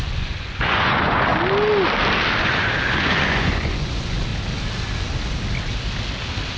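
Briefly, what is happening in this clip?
Wind from a tandem paraglider's flight rushing and buffeting over the camera's microphone.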